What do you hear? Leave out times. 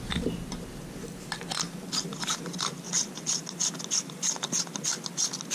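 Spiral compact fluorescent bulb being screwed into a lamp socket.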